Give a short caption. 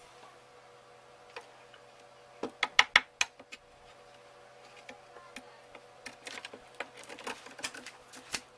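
Hand tools and PVC pipe being picked up, moved and set down on a workbench: scattered clicks, clinks and knocks, loudest in a few clusters, over a faint steady hum.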